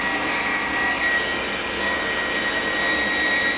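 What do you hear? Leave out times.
Handheld hair dryer running steadily: a rush of blowing air with a steady high-pitched whine.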